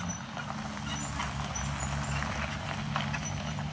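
Ford F53 motorhome's 6.8-litre V10 engine running at low speed as it rolls slowly, with its tyres crunching and popping over loose gravel in irregular clicks.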